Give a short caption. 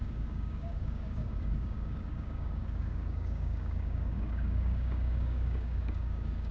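Pickup truck driving, a steady low rumble of engine and road noise.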